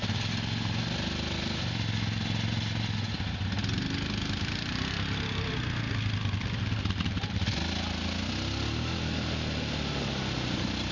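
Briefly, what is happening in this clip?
ATV engines revving up and down as a stuck quad spins its wheels in mud and water, with the hiss and splash of churned mud and spray.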